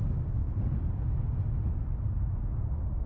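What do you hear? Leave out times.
Car driving on a town road: steady low rumble of road and wind noise.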